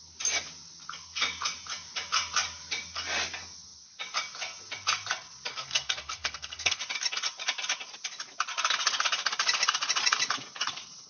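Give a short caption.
Light metal clicks, knocks and rubbing as a steering column and its new lower bearing race are positioned in a bottle-jack hydraulic shop press.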